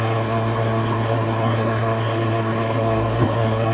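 Ventilation fan of a fume enclosure running with a steady hum, a low drone with several steady higher tones over it. A faint knock about three and a half seconds in.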